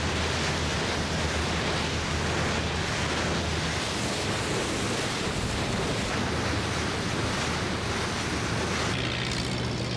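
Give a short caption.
Wind rushing over the microphone and water rushing past the hull on the open deck of a passenger ferry under way, with a steady low engine hum beneath.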